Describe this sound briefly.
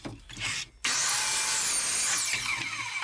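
AEG sliding mitre saw making three cuts through a wooden board: each time the motor spins up, the blade goes through the wood and the motor winds down, with light knocks from handling the board between cuts.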